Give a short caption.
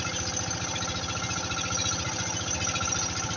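Motor of a bangka outrigger boat running under way at a steady, unchanging pitch.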